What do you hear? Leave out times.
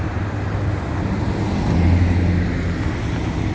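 Road traffic.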